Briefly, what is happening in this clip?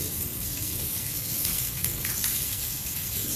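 Heavy thunderstorm rain falling steadily.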